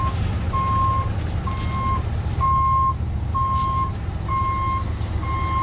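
A vehicle's backup alarm beeping steadily about once a second, over the low, steady running of a diesel engine.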